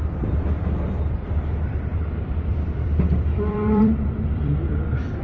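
Steady low rumble of a cable-car gondola riding along its cable, heard from inside the cabin, with a brief pitched sound about three and a half seconds in.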